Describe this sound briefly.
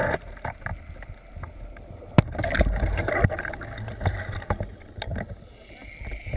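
Muffled underwater noise picked up by a camera in a waterproof housing.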